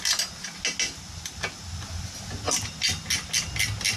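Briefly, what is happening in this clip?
Hand ratchet wrench clicking in runs of quick strokes with short pauses, snugging the exhaust header bolts on a quad's engine.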